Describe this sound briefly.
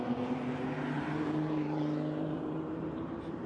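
Car engines revving and passing by, their pitch climbing again and again as they accelerate.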